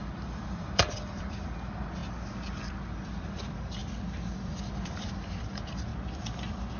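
Sensor wires on a car's front wheel hub being unhooked by hand: one sharp click about half a second in, then light handling clicks, over a steady low background hum.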